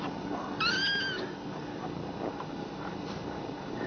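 A cat gives one short, high-pitched meow about a second in.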